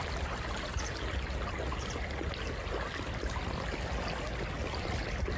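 Small waves lapping on a sandy shore, under a steady low rumble of wind on the microphone, with a couple of soft knocks about half a second in and near the end.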